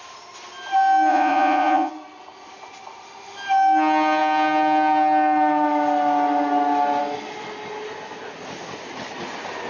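Electric multiple unit local train sounding its horn: a short blast of about a second, then a long blast of about three and a half seconds. The train's running noise and wheel clatter then build as it passes over the level crossing.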